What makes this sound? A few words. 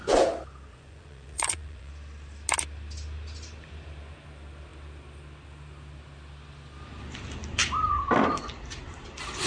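hand saw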